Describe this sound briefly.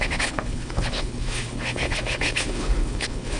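Foam-tipped Tim Holtz mini detail blending tool rubbing Distress Ink onto a colouring book page. It makes a soft, scratchy scrubbing in runs of quick little strokes with short pauses between them.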